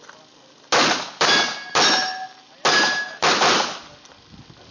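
Five pistol shots: three about half a second apart, a short pause, then two more. Steel targets ring with a clear ringing tone after some of the hits.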